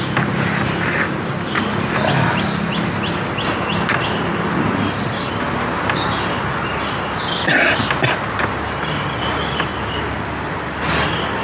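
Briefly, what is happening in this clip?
A steady high-pitched insect trill, likely crickets, over forest ambience.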